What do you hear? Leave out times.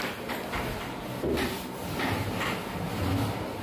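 Scraping and light knocks as a metal curtain rod and the top of a door frame are handled and cleaned, with a few sharp clicks.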